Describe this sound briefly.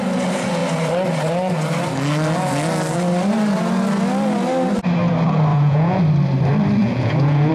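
Several autocross touring cars racing on dirt, their engines revving hard and rising and falling in pitch as they accelerate and back off.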